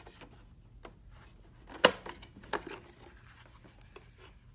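Plastic clicks and handling rustle from the wired remote control of a Vivitar 5000AF slide projector being taken out of its storage bay and handled. A sharp click about two seconds in, and a second, softer one just under a second later.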